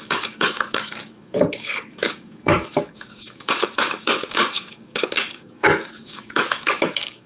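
A deck of tarot cards being shuffled by hand: quick, irregular snaps and slaps of the cards, two or three a second.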